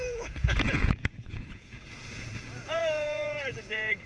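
A man whooping for joy in long held cries, one trailing off just after the start and another about three seconds in, over the rushing wind and water of a sailing catamaran at speed. A loud low rumble of wind buffeting the microphone comes about a second in.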